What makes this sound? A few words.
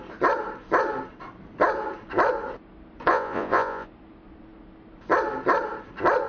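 dog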